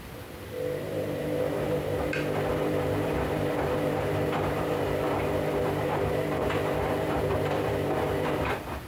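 Candy front-loading washing machine's drum motor starting about half a second in and turning the drum steadily for about eight seconds during the wash, a steady hum with light clicks and knocks from the tumbling wet load, then stopping for a rest between tumbles.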